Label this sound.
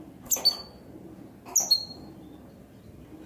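goldfinch hybrid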